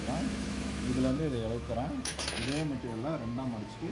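A brief metallic clatter about two seconds in, like small metal items jingling on the sewing table, over a man's voice talking.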